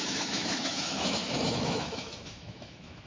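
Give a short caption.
A diesel-hauled passenger train, the Pakistan Express, passes close by. It begins with the locomotive's low engine rumble as it approaches.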